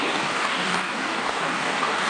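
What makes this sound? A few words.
stream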